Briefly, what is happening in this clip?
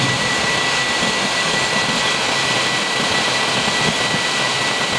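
Hot air rework station blowing steadily: a loud, even hiss with a thin steady whine, as it heats a surface-mount voltage-regulator transistor to desolder it from the radio's board.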